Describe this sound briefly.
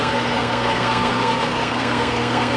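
Bandsaw running and cutting a wide board fed through on edge by hand: a steady machine hum with the blade working through the wood.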